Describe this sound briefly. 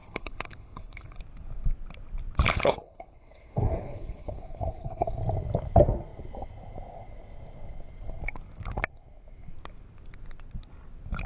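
Muffled water sloshing and gurgling heard underwater, with many sharp knocks and clicks.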